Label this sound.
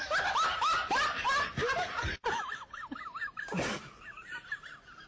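laughter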